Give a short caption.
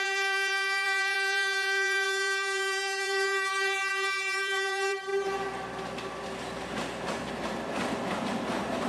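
Narrow-gauge train running through the forest, wheels clattering and rumbling on the rails.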